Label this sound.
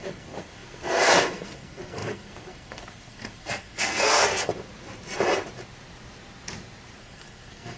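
rubbing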